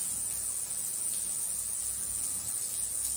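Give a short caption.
Shower water running steadily, an even spray hissing onto the floor, with a few faint knocks from the puppy and hands.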